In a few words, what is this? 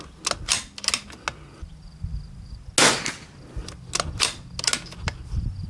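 rifle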